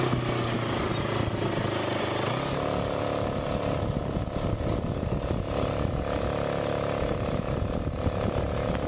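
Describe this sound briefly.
Loud, steady engine-like drone over a low rumble, heard from a moving bicycle.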